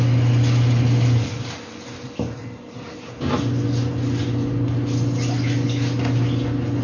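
Kitchen knife slicing milkfish fillet on a cutting board, the blade knocking on the board a few times, over a steady low hum that drops out for about two seconds and then comes back.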